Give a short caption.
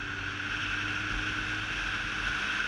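Motorcycle engine running at road speed under a steady rush of wind on the camera.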